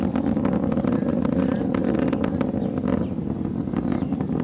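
Distant solid rocket motors rumbling steadily, with a low roar and a faint crackle, from the Orion Ascent Abort-2 test vehicle's booster and launch abort system in flight.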